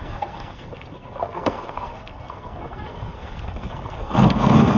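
Paddle strokes splashing and dripping in lake water beside a canoe, with a couple of short knocks about one and a half seconds in and a louder rush of sound near the end.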